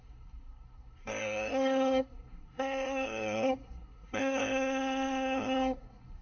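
Night watchman's curved horn blown in three steady, loud blasts on the same note, the third the longest.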